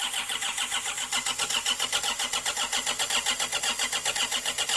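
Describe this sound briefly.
Two sharp clicks.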